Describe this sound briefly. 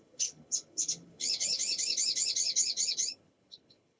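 Female olive-backed sunbird in breeding condition calling.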